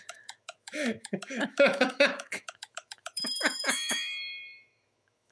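Laughter over a quick run of sharp clicks, then a small bell rings once, about three and a half seconds in, its high ring fading away over about a second.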